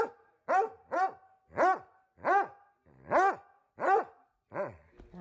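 Redbone coonhound barking in mock anger during rough play: eight short barks, about one every two-thirds of a second, the last one weaker.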